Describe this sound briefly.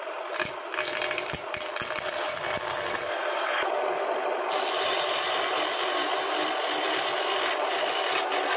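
Homemade belt-driven wood lathe running, with a cutting tool made from an old sickle blade scraping into the spinning log.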